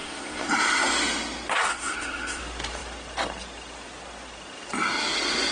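Sniffing and breathing through the nose: a sharp sniff just under a second in and a longer one near the end. In between, a short loud thump a little under two seconds in and a few light clicks of plastic tool parts being handled.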